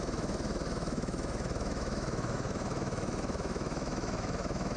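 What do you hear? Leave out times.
Helicopter running at close range on the ground, its rotor turning: a loud, steady rotor and engine noise with a thin high whine.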